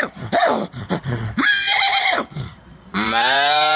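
A man's voice imitating animal calls: a few short yelping, dog-like calls, then about three seconds in a long, low, steady drawn-out call.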